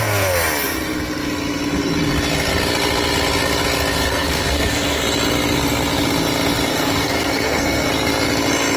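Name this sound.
chainsaw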